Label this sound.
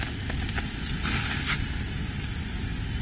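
rumble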